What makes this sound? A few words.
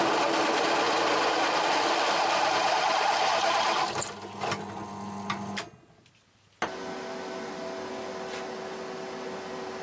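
drill press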